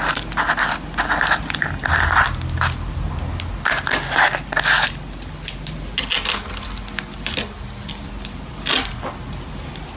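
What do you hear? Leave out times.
Hands handling small plastic items on a tabletop.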